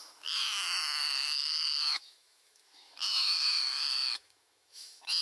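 Young tabby stray kitten meowing loudly three times. Each meow is long and high-pitched with a wavering pitch; the first is the longest, nearly two seconds.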